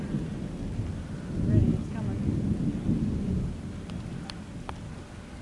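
Thunder rumbling low, swelling to its loudest about one and a half seconds in and then fading. A few faint clicks come near the end.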